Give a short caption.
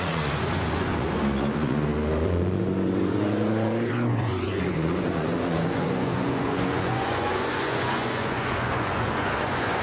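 Cars driving past one after another, their engines revving up and easing off in turn.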